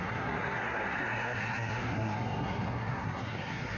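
Steady outdoor background noise of vehicles running nearby, an even rushing sound over a faint low hum.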